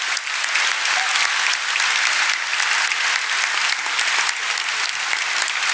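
A large audience applauding, many hands clapping steadily throughout.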